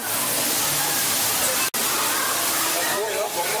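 Steady rushing, splashing water, with a very short break about two seconds in.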